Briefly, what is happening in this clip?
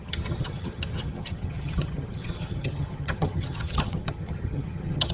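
Irregular small plastic clicks and taps as the parts of an HG Cathedral plastic model kit are handled and posed by hand.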